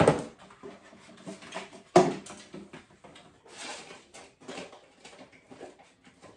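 Rummaging for a box: two sharp knocks, the first right at the start and the louder about one and a half seconds in, then scattered rustling and small clicks of things being moved, with one more sharp click near the end.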